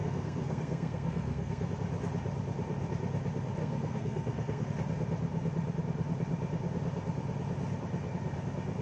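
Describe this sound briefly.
Passenger train running steadily at speed, heard from inside a carriage by the window: a loud, continuous rumble of the wheels on the track with a fast, even flutter.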